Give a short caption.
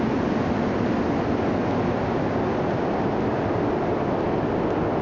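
Steady rushing rumble of a rubber-tyred Montreal metro train pulling away into the tunnel, echoing through the underground station.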